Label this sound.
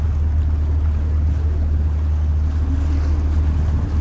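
ship engine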